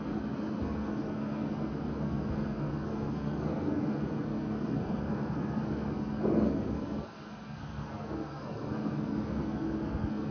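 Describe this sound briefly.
Heyligenstaedt Heynumat 35/5000 CNC turning/milling centre running: a steady mechanical hum with a low tone.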